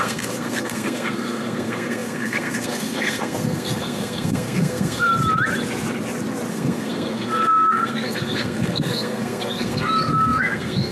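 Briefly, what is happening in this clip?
Dobermans panting.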